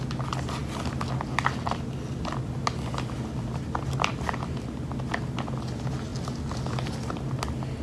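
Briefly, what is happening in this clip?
Scattered small crinkles and sticky clicks of hands handling raw bacon slices and the plastic bag they are kept in, over a steady low hum.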